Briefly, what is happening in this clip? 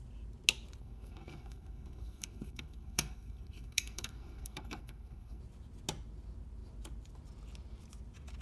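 Irregular sharp plastic clicks and light rattling as engine wiring harness connectors are handled and pushed back into their sockets, with about five louder snaps spread through.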